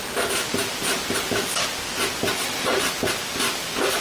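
Red felt-tip marker writing on paper: a run of faint, short strokes as the letters of a formula are drawn.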